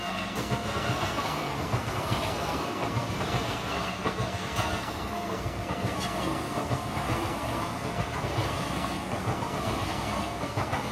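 Ōme Line E233-series electric train passing through a level crossing at speed, wheels clattering over the rail joints in a rapid run of low knocks with the occasional sharp click.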